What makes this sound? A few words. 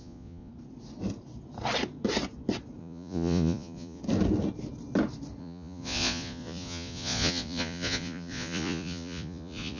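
scraping tool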